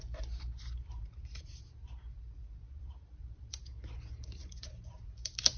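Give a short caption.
Hands peeling small foam adhesive dots off their backing sheet and pressing them onto a die-cut paper heart: scattered small clicks and crackles of paper and backing, a few sharper ones among them, over a faint low hum.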